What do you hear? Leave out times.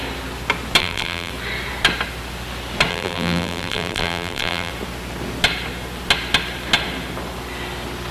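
Sharp knocks struck on metal in quick groups of two to four, repeated irregularly, like rapping on a ship's hull to signal to those inside.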